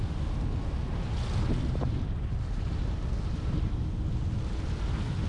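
Wind buffeting the microphone of a camera on a moving electric scooter: a steady low rumble with a hiss over it, typical of riding on a wet road in the rain.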